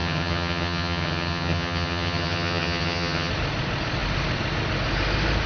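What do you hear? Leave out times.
John Deere tractor diesel engines running steadily.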